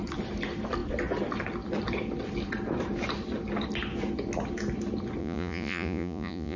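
People chewing and biting thin-crust pizza: faint, with many small irregular mouth clicks, over a low steady hum.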